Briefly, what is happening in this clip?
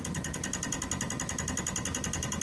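Homemade reed-switch pulse motor with a magnetically suspended toothpick rotor, ticking rapidly and evenly. The ticks come faster and grow louder as the reed switch is slid closer to the rotor magnets and the motor speeds up.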